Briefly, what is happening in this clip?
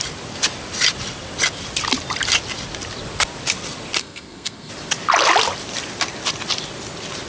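Irregular sharp clicks and taps at a muddy pond edge.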